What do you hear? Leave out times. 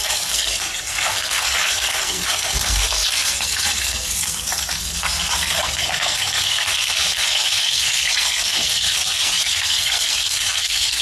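Fish steak shallow-frying in hot oil in a pan: a steady, dense sizzle full of crackling pops. A metal spatula scrapes and clinks against the pan.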